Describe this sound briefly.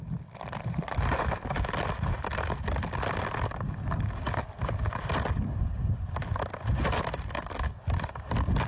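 Hurricane-force wind gusting against the microphone.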